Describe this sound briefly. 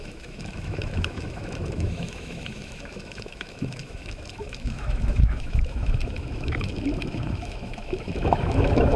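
Muffled underwater noise picked up by a camera in a waterproof housing: a low rumble with gurgling of bubbles.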